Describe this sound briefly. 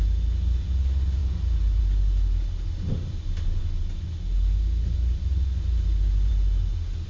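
Riding inside a moving bus: steady low rumble of the engine and road. A few brief knocks and rattles come through.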